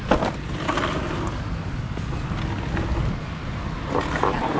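Wind buffeting the microphone, a steady low rumble, with faint voices in the background about a second in and again near the end.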